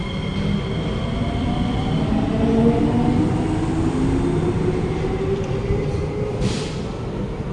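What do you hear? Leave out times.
Kawasaki–CRRC Sifang C151B metro train pulling out of the station and accelerating past.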